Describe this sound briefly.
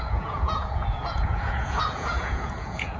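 Birds calling: many short calls overlapping.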